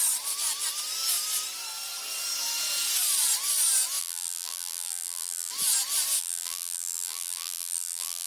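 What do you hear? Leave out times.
Wood lathe running with a turning tool cutting into the spinning wood blank: a steady motor hum under a wavering, scraping cutting sound.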